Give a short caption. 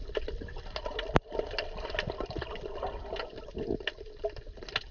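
Wrasses and sea bream feeding, heard underwater.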